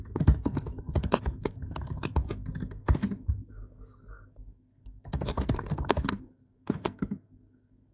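Typing on a computer keyboard in quick runs of keystrokes. The typing stops for about a second and a half midway, then comes another run and a few last keys near the end.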